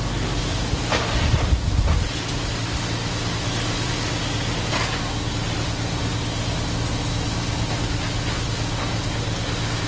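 Fire apparatus diesel engines running steadily under pump load, a constant low drone with a steady hum, while water is flowing through an aerial ladder's master stream. A brief louder rumble comes about one and a half seconds in, and a couple of faint knocks stand out.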